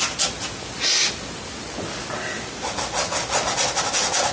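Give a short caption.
Paintbrush scrubbing thin oil paint onto a stretched canvas, in spells of quick scratchy strokes.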